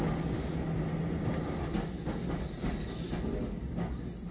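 Heritage Brisbane electric tram running, heard from inside the passenger saloon: a steady rumble of motors and steel wheels on the rails, with a few clicks over rail joints midway and a faint high wheel squeal at times.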